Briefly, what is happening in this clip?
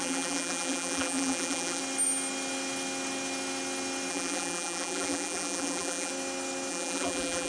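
Hydraulic power unit of a vertical tube expander, a 20 HP electric motor driving a Vickers pump, running steadily with a hum and several steady whining tones.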